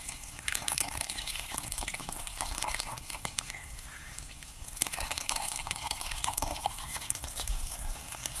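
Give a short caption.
Running water splashing into a mesh tea strainer and trickling through into a plastic cup, rinsing vinegar off decapsulated brine shrimp cysts.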